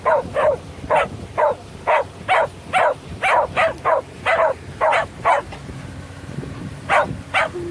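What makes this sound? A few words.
dog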